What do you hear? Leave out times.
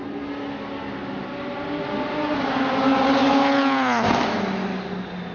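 A Mercedes-Benz CLK AMG DTM (C209) race car's naturally aspirated 4.0-litre V8 running on track, revving up and down through the gears.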